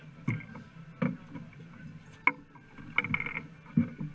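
Irregular knocks and clatter of gear being handled on a fiberglass fishing boat's deck, with a quick run of rapid ticks a little past three seconds in, over a steady low hum.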